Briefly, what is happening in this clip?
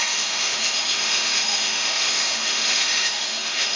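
Band saw running with a steady motor hum while its blade cuts curves through a thick softwood board, a rasping hiss that swells and eases as the wood is fed.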